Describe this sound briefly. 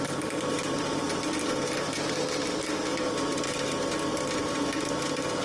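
Compact electric screw oil press running, its motor humming steadily with a fine crackle of hemp seeds being crushed in the screw.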